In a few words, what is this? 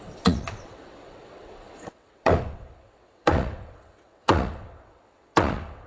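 wood knocking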